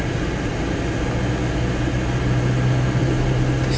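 Car engine and road noise heard from inside the moving car's cabin: a steady low engine hum that grows stronger from about one and a half seconds in.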